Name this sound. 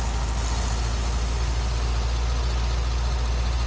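truck engine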